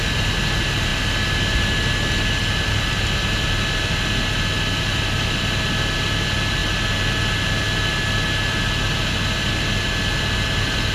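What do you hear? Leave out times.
Helicopter in flight heard from inside the cabin: a steady low drone from the rotor and engine, with a constant high whine above it.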